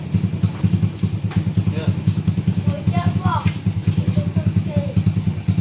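A small engine running steadily with a rapid, even low pulse, with faint voices in the background.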